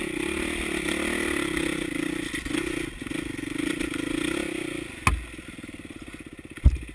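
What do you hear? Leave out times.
Yamaha dirt bike engine running on a rocky singletrack climb, the throttle repeatedly opening and easing off.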